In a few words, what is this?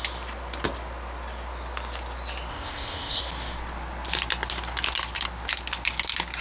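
stirring glass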